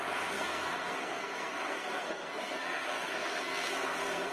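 Kubota DC70 tracked combine harvester's diesel engine running steadily under load while its rear rotary tiller churns wet paddy soil.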